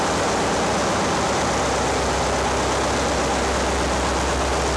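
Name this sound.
engine room machinery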